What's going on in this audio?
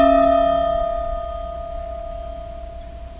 PliersBottom2-SM58-8inAway
Struck from the bottom again whilst hanging vertically from 1 wire, the 11 1/2" bowl were struck on the bottom with the needlenose pliers, with the Shure SM58 mic held approximately 8" away from the interior of the bowl.
11-5inchBowl, struckWithPliers